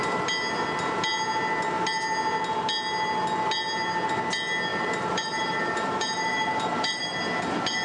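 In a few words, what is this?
locomotive bell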